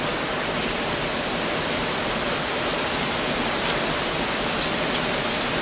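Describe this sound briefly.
Steady outdoor field ambience, an even hiss with no distinct source.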